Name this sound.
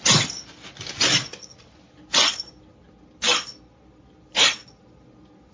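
cat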